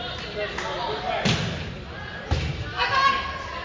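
A volleyball struck or bounced twice, two sharp thumps about a second apart on a gym's hardwood court, with spectators' voices and a burst of shouting after them.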